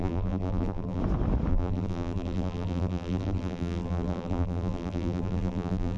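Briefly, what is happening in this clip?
A train in motion: steady, loud running noise of the train on the rails.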